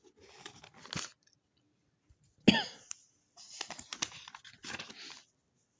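Paper pages of a book rustling as they are turned over by hand, in several bursts, with a short sharp sound about two and a half seconds in as the loudest moment.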